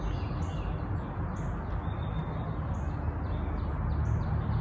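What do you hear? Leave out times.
Songbirds chirping, with several quick repeated trills, over a steady low hum.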